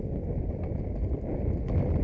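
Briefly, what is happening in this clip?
Road and engine noise of a moving car heard from inside the cabin through a dashcam.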